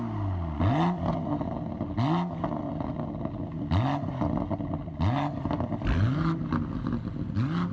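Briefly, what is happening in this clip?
BMW M2 (F87) turbocharged straight-six revved while standing, through an MGmotorsport aftermarket exhaust. Two longer revs fall away slowly.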